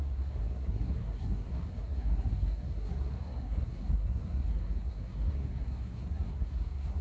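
Steady low rumble of background room noise, with no distinct events.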